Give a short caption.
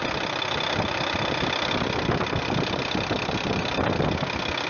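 Volvo VE D12 12.1-litre inline-six turbo diesel of a 2001 Volvo VNL semi truck idling steadily.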